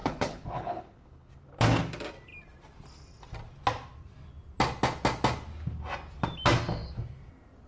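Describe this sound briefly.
CNC-machined aluminium keyboard case being handled on a table: sharp metallic knocks and clacks as it is set down, turned over and tapped. Single knocks come early.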